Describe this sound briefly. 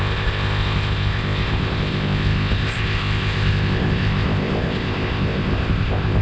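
Mahindra Arjun 555 tractor's diesel engine running steadily under load while driving at full throttle.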